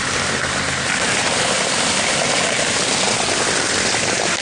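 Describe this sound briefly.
Skateboard wheels rolling over brick pavers, with several sharp clacks of the board, in two clusters, as it is popped and lands.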